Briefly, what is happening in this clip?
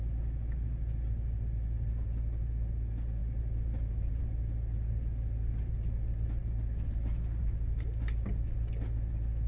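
SSP 110 SW ballast regulator's diesel engine running steadily as the machine travels, with a low hum whose tone shifts slightly a couple of times.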